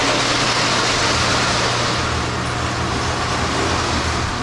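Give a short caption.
Lionel O-gauge toy trains running on three-rail tinplate track.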